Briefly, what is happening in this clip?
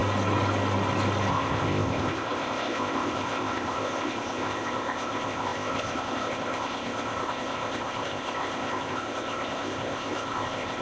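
Sangiorgio S5510I front-loading washing machine tumbling wet sheets in its wash cycle.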